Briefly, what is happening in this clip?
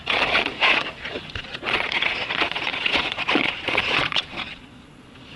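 Hot Wheels blister-pack cards, with their plastic bubbles and card backs, crinkling and clacking against each other in irregular bursts as they are flipped through by hand in a cardboard box.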